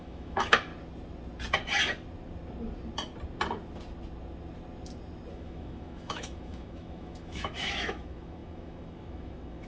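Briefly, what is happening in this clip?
Knife cutting and scraping vegetables on a cutting board: scattered single strokes, with a couple of longer scrapes.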